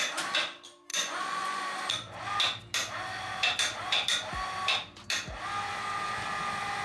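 Electric hoist on a 500 kg jib crane running in several spurts, its motor humming steadily and stopping and starting with clicks as it lifts and lowers a person hanging from the hook. A few dull knocks come in the second half.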